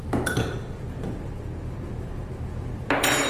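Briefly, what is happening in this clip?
A hand utensil stirring flour into cake batter in a plastic mixing bowl, a run of scraping and rustling strokes against the bowl. Sharper knocks come now and then.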